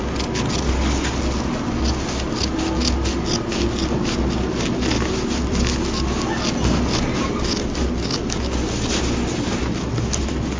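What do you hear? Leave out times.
Scissors snipping through polyester batting and quilt fabric, trimming the excess along a sewn seam.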